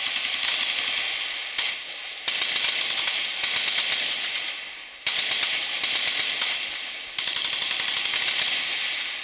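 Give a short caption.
Machine guns firing in long, near-continuous automatic bursts, very loud, the shots running together into a rapid rattle.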